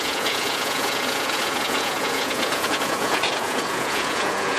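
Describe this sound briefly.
Tractor engine running steadily under load while a rear-mounted rotary tiller, driven by the power take-off, churns grass into the soil.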